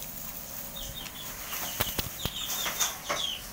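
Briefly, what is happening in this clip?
A cat eating dry kibble from a metal bowl.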